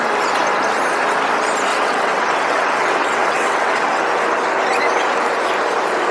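Outdoor ambience played back fast-forward at five times speed: a steady hiss scattered with quick, squeaky high chirps from birdsong.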